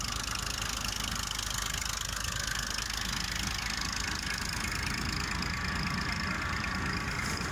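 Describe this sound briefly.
Massey Ferguson diesel tractor engine running steadily, driving a paddy thresher through its power take-off, with the thresher's rushing clatter of straw and grain over the engine.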